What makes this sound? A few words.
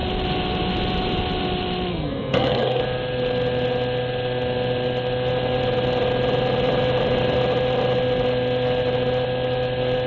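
model airplane motor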